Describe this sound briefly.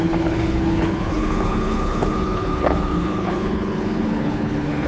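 An emergency-vehicle siren wailing, rising quickly, holding.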